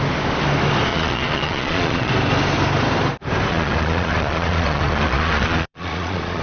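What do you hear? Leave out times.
Street traffic noise.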